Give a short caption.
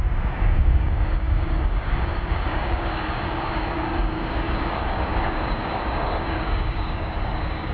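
Boeing 747 jet engines running at taxi power.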